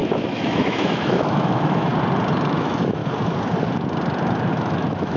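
Steady rumbling roar of a wooden roller coaster train running along its track.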